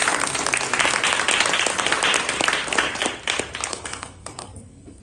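Audience applauding, a dense patter of many hands clapping that dies away about four and a half seconds in.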